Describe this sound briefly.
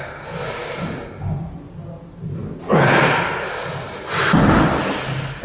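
A man breathing hard under exertion during dumbbell floor presses.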